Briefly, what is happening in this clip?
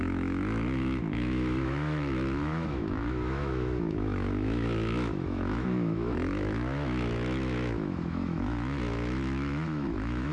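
Dirt bike engine being ridden hard.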